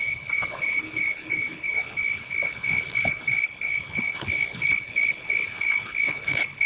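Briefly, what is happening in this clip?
An insect chirping steadily.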